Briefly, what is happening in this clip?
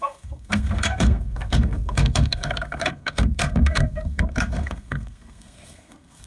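Chickens clucking.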